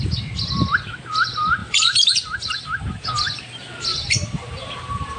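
Caged African lovebirds chirping and twittering, with many quick high chirps throughout and a run of about ten short rising notes lower in pitch in the first half.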